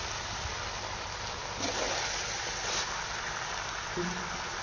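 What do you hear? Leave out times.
Chicken pieces sizzling as they dry-fry in oil in a wide pan without water, while a spatula stirs them.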